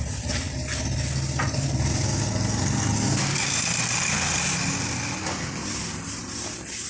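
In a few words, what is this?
vehicle engine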